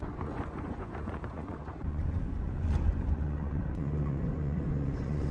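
A car driving at speed on a highway, heard from inside: steady low road and engine rumble with wind noise, growing a little louder about one and a half seconds in.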